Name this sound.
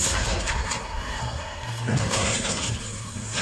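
garbage truck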